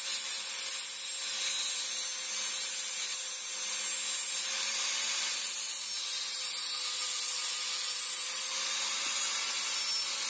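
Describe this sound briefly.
Small electric angle grinder with a cutting disc running and cutting into a metal piece: a steady high-pitched grinding hiss over the motor's whine, which wavers slightly as the disc bites.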